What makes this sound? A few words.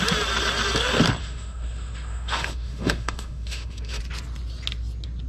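cordless drill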